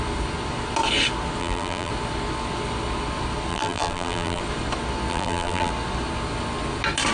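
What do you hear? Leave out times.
A metal serving spoon clinking against a pot and plate as rice is scooped out.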